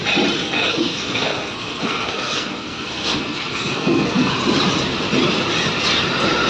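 Hino fuel tanker truck rolling past over a rough railway level crossing, its diesel engine running under a steady rumble of tyres. A series of clunks comes about three and a half to four and a half seconds in as the wheels bump over the rails, and the sound gets louder toward the end as the truck comes close.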